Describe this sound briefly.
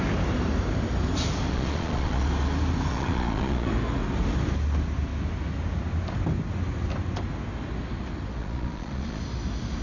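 Steady road-traffic rumble.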